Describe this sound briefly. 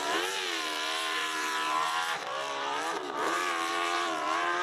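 Open-class (700cc and up) hillclimb motorcycle engine revving hard under load up a steep dirt hill, its pitch dropping and climbing again several times.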